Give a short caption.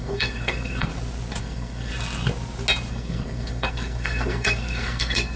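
Blade scraping softened PVA coating off a CRT's glass face: faint, irregular clicks and short scrapes, about a dozen strokes.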